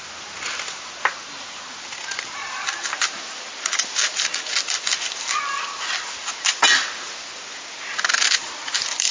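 Knife peeling a quince: short, irregular scraping cuts of the blade through the firm fruit skin, with one sharp knock about six and a half seconds in.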